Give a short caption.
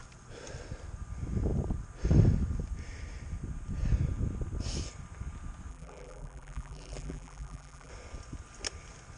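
Pivot Firebird full-suspension mountain bike descending rocky singletrack: tyres rolling and rattling over dirt and rock, the bike clattering, and wind on the microphone in gusts.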